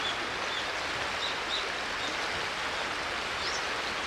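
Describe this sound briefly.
Shallow river running over stones, a steady rushing, with small birds chirping high over it.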